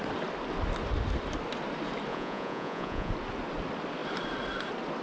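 Shallow, fast river running over stones, a steady, faint rush of water.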